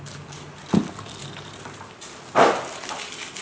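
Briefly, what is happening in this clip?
Handling noise from unboxing BMX tyres: rustling of a cardboard box and packing as tyres are pulled out and turned over, with a few soft knocks.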